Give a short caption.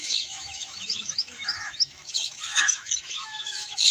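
A flock of birds at their nesting colony chirping and chattering all together.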